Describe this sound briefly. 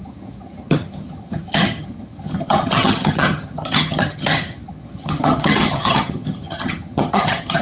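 Hard plastic sport-stacking cups (Speed Stacks) clattering and clicking against each other and the stacking mat as pyramids are stacked up and down fast. A few single knocks come first.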